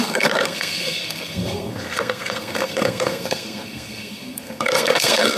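Indistinct voices in a hall, with a few light clicks and knocks.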